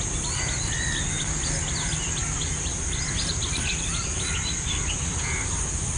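Outdoor ambience: a steady high insect drone with many small bird chirps and twitters scattered throughout, over a low rumble.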